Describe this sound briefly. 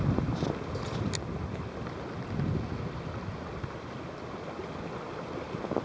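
Steady rushing background noise.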